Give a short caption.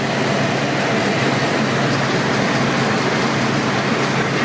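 Helicopter in flight heard from inside the cockpit: steady engine and rotor noise, a constant low hum under a loud even rush that does not change.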